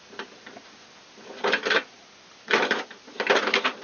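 Hollow plastic toy capsules clacking against each other and the side of a metal pot as a hand digs through them, in a few short bursts of rattling with quiet pauses between.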